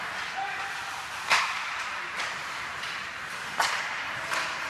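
Ice hockey sticks hitting the puck: two sharp cracks about two seconds apart and a softer one shortly after, over steady skating and rink noise.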